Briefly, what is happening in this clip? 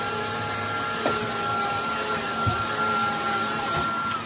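Upright vacuum cleaner running on carpet.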